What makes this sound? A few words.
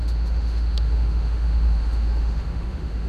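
rumble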